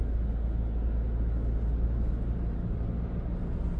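Steady low rumble of a car's engine and tyres on the road, heard from inside the cabin while driving in city traffic.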